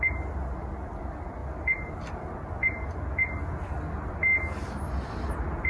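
Icom ID-5100 transceiver sounding its short, high key-press beeps as its touchscreen keys are tapped, six times at irregular intervals. Each beep confirms a key press while a call sign is entered.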